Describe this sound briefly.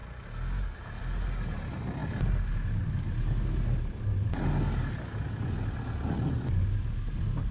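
Toyota Hiace's 2.8-litre diesel turbo engine running just after a cold start in freezing weather.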